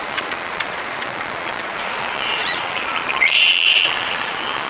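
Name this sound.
duck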